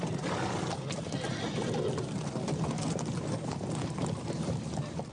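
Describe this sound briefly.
Horses' hooves clopping on the ground in an irregular, continuous clatter, as several horses mill about.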